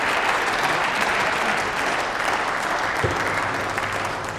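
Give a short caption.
Applause that slowly fades.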